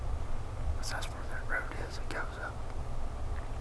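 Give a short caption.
Merriam's wild turkey gobbling.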